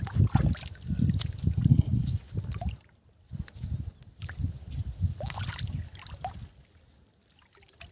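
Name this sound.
water splashing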